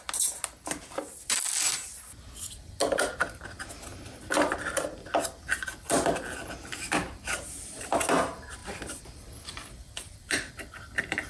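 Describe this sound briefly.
Hands assembling a small diode laser mount: irregular clicks, taps and rubbing as small parts and acrylic panels are fitted to the housing.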